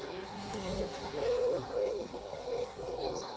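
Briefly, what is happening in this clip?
A pigeon cooing.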